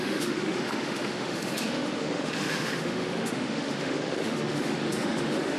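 Steady outdoor background hum from distant road traffic, with a few faint clicks and brief high chirps.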